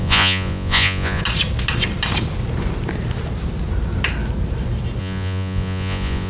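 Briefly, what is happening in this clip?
Chalk scratching on a blackboard in a quick run of short strokes as lines are hatched inside a drawn circle.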